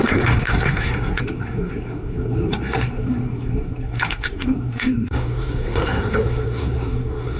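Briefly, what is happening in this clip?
Handling noise of a leather phone case and a plastic card: rubbing and scraping as the card is worked in and out of the leather pocket, with a few sharp clicks, two of them louder than the rest.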